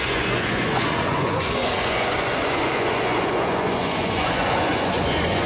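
Studio-tour tram rumbling and rattling, heard from inside the open car during the King Kong attraction segment: a loud, steady din with no separate strikes.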